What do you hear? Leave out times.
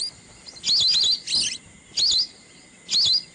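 Whistling ducks (belibis) calling.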